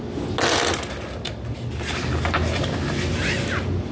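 Handling noise at a table: a short loud rustle about half a second in, then light scattered clicks of small plastic Lego pieces.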